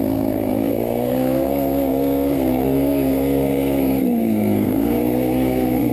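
Suzuki DR-Z400E's single-cylinder four-stroke engine running hard under throttle. Its pitch climbs, holds, then drops and climbs again about four seconds in, and once more near the end.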